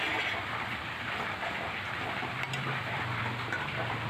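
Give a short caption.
Boiled eggs and potato slices frying in hot oil in a metal kadhai, a steady sizzling hiss.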